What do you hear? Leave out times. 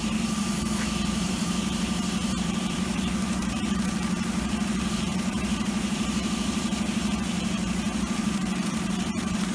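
Steady machinery hum with a thin constant whine above it, from the media filter skid's pump running through the backflush.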